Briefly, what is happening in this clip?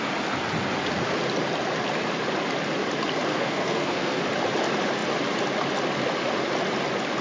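Shallow stream running steadily, an even rush of water with no let-up, with now and then a faint small click.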